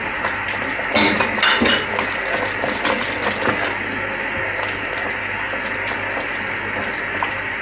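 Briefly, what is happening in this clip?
A pot of soup simmering with a steady bubbling hiss, while a silicone spatula stirs in beaten egg white, knocking and scraping against the pot.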